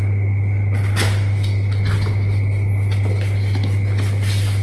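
Cardboard packaging box being handled and opened: a light tap about a second in and a soft papery slide near the end. A steady low hum runs underneath throughout.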